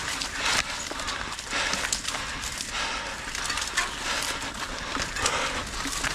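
Mountain bike rolling along an overgrown dirt trail: tyres crunching over the ground and twigs, and brush brushing against bike and rider. Irregular clicks and rattles sit over a continuous rushing noise and a steady low rumble.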